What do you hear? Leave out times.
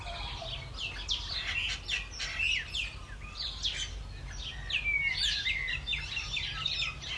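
Many wild birds chirping and singing at once: a dense chorus of short, high calls and trills that goes on throughout, over a faint low rumble.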